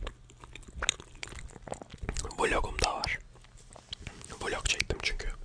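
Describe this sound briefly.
Close-miked chewing of a mouthful of soft chocolate biscuit cake with banana: moist mouth sounds and small clicks.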